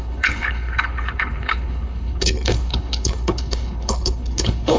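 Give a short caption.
Steel sockets and a ratchet being handled and fitted onto a ceiling fan motor's nut: scattered metallic clinks and clicks over a low, steady hum.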